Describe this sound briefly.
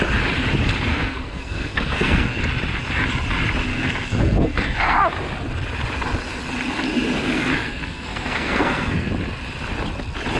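Mountain bike ridden fast over dirt lines and a gravel track: steady wind noise on the camera's microphone mixed with tyre noise on dirt and gravel, broken by frequent knocks and rattles from the bike.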